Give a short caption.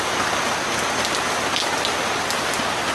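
Heavy rain falling steadily on a metal roof, with many sharp separate drop impacts ticking over the hiss.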